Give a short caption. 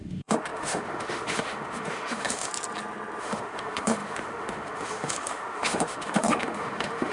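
Hands working a replacement cover onto a car seat back.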